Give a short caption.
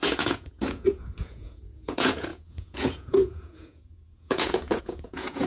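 Plastic puzzle cubes clacking and knocking against each other and the surfaces they sit on as they are grabbed and gathered up: a string of sharp knocks, irregular and sometimes in quick pairs.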